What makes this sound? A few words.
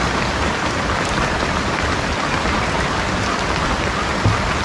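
rain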